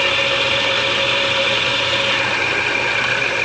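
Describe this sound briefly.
Benchmaster milling machine running, its spindle turning a half-inch Forstner bit that cuts into a wooden rifle stock: a steady mechanical whine.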